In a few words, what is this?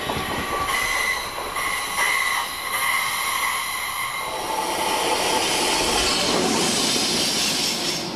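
electric train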